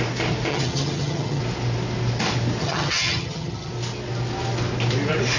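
Shop ambience: a steady low hum with indistinct voices, and two sharp knocks or clinks a little past the middle.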